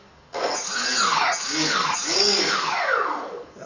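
Brushless outrunner electric motor (Turnigy 2826/6, 2200 kV) turning a 6-inch propeller on a foam RC plane, revved up and down several times in quick throttle blips, its pitch rising and falling with each one. A thin high whine sits over the first couple of seconds of running. The motor starts about half a second in, after a brief silence.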